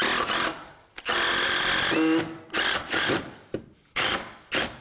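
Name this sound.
impact driver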